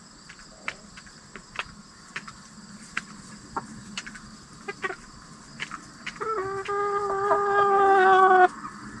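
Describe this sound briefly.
Backyard chickens.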